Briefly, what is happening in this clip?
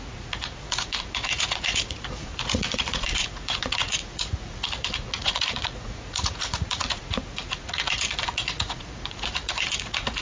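Typing on a computer keyboard: quick runs of key clicks broken by short pauses as a sentence is typed out.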